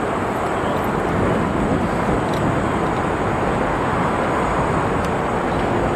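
Steady rumble of road traffic, cars and lorries passing on a motorway viaduct.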